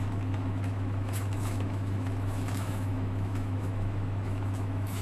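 Thin plastic shrink-wrap crinkling and crackling as it is peeled off a cardboard paint box, with a denser burst of rustling near the end. A steady low hum runs underneath.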